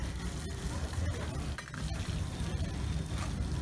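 Metal tongs clinking against small steel pans of frying eggs on gas burners. Under it runs a steady noisy hiss and a low rumble of street noise.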